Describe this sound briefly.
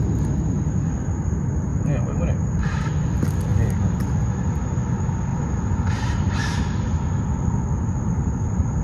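Outdoor background: a steady low rumble with a faint steady high-pitched tone, and a few brief faint hissy sounds and distant voices.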